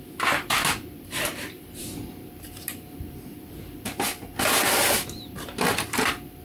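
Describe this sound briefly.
Scattered sharp clicks and taps of plastic model-kit parts and hobby tools being handled at a workbench, with one brief rasping scrape late on. A faint steady hum lies underneath.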